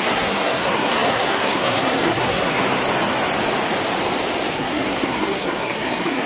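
Steady rushing of mountain creek water, an even hiss with no breaks.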